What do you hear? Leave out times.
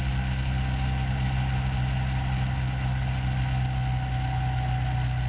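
Boat motor running under way as a loud, steady drone.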